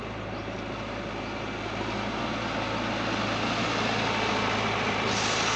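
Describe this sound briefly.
Diesel engine of a JCB 3DX backhoe loader running steadily under working load while it spreads and levels loose soil.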